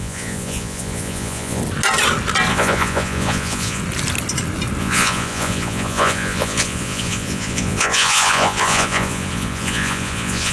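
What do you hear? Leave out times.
Chicken being stirred in a large iron kadai as it fries, with the ladle scraping and knocking against the pan.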